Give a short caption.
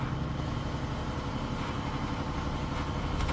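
MAN NG 313 articulated bus heard from on board: the diesel engine runs steadily at a low level.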